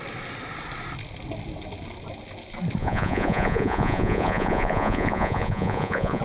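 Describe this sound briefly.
Scuba diver breathing through a regulator underwater, heard through a camera's waterproof housing.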